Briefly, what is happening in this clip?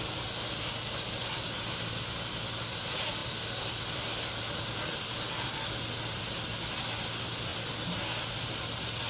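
Steam hissing steadily from a standing HSB 2-10-2 steam tank locomotive, over a steady low hum, with a few sharp knocks.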